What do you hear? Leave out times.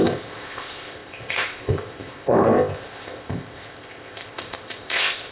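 Irregular knocks and clatter of things being handled on a desk: a handful of short bangs.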